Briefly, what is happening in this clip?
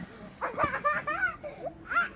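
A young child's high-pitched wordless voice.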